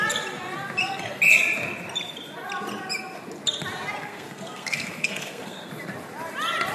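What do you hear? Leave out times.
Netball play on an indoor wooden court: players' short shouted calls and a ball bouncing and striking hands, echoing in a large hall.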